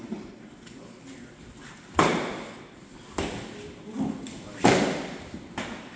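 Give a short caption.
Padded arnis sparring sticks striking during double-stick sparring.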